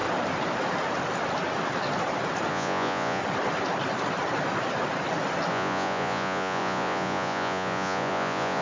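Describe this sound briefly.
Steady, heavy rainfall: an even rushing hiss with faint scattered ticks of drops striking, and no thunder.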